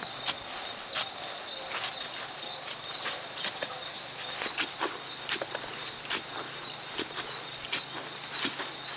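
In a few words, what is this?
digging stick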